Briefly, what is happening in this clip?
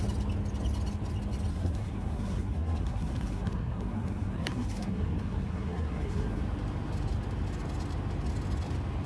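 Steady low drone of a bus's engine and tyres at highway speed, heard inside the cabin, with a couple of brief clicks or rattles.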